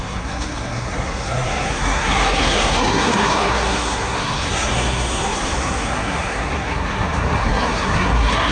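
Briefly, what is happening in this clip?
Road traffic on a busy street.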